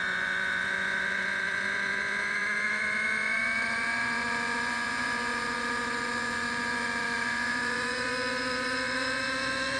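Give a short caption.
Align T-Rex 600N RC helicopter's nitro glow engine running at a high, steady whine.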